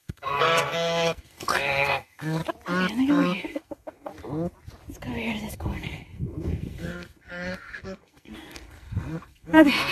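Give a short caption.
Domestic geese honking, many short calls in quick succession.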